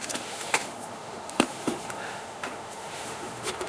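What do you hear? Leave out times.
Plastic trim clips of a 2017 Toyota RAV4's lower dashboard panel snapping and popping as the panel is pried loose with a plastic trim tool: a string of sharp, irregular clicks.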